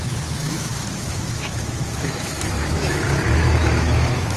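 A steady low rumble, growing somewhat louder in the last second or two.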